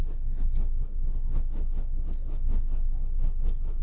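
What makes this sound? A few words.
hex key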